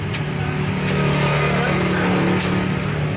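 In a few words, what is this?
traffic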